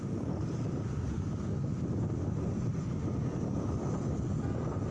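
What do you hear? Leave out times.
Steady wind rushing over the microphone and a motorcycle engine running with a low hum, recorded while riding the motorcycle through traffic.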